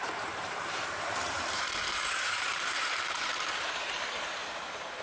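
Model train running past close by on the layout track, its wheels clicking and running on the rails with the motor whirring. The sound builds to its loudest about two to three seconds in, then fades as it moves away.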